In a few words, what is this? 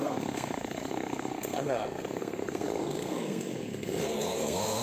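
chainsaw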